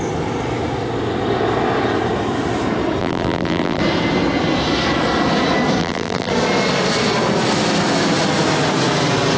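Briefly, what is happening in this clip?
Aircraft flying low overhead.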